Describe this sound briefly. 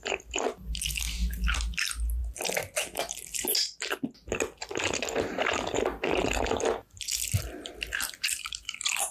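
Close-miked ASMR eating: biting and chewing food. It is a dense, irregular run of sharp crunches and clicks, with a couple of longer chewing stretches.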